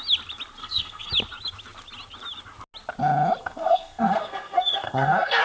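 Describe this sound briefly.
Day-old Freedom Ranger chicks peeping.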